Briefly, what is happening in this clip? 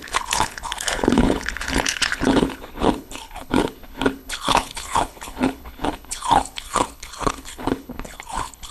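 Purple ice balls being bitten and chewed close to the microphone.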